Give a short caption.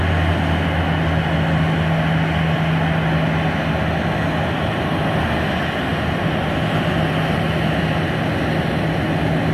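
Boeing 737-900ER's twin CFM56-7 turbofan engines running at taxi power as the airliner rolls past, a steady jet rumble and hiss.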